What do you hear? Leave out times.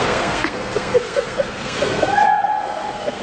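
Pool water splashing hard as children splash each other, mixed with children's shouts and squeals.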